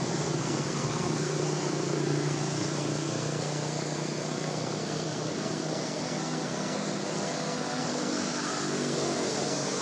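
Steady low engine hum over an even hiss, holding constant throughout.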